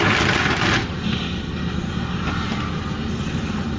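Crinkly rustling of the wrapping as provolone cheese slices are peeled off, which stops suddenly about a second in. After it comes a steady low background hum.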